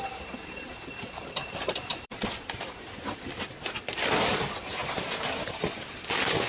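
A sack being handled and tipped, with soil pouring out of it onto a raised garden bed, heard as two short rustling, pouring bursts about two seconds apart, the first louder, with faint light knocks between.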